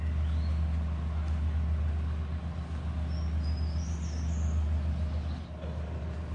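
Steady low drone of a large engine running at a constant speed.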